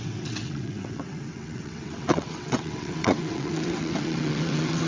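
A steady low engine hum runs throughout and grows a little stronger in the second half. A few sharp clicks come about halfway through.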